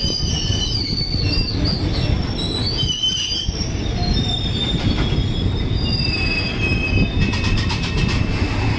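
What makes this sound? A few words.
train wheels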